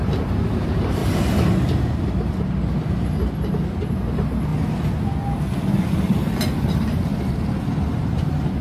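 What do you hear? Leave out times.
Six sharp knocks in two quick groups of three, over a steady low workshop rumble, from hand-tool work on a dismantled engine.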